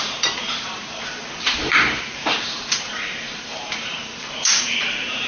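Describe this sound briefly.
Cooked shrimp being peeled by hand, close to the microphone: irregular sharp clicks and cracks of shell, about seven of them.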